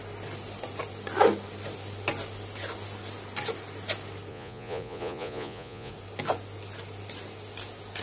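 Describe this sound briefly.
A black spatula scraping and knocking against a stainless honeycomb wok while rice vermicelli and cabbage are stir-fried, in irregular strokes.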